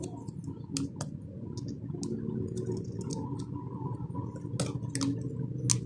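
Irregular small clicks and ticks of metal tweezers against the metal midframe of a Xiaomi Redmi 4A display assembly, as a flex cable is pried up and lifted off it.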